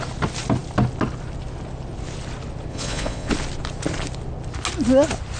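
Dry plant stems and twigs snapping and knocking: five sharp cracks within about a second near the start, then a single crack about four and a half seconds in.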